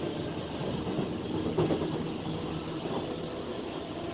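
Tokyu 8500 series electric train standing at the platform, its onboard equipment humming steadily in several low tones, with a brief louder sound about two seconds in.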